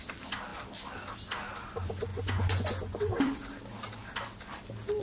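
Catfish pieces sizzling in hot oil in a non-stick frying pan, with a metal spatula scraping and knocking against the pan as they are turned.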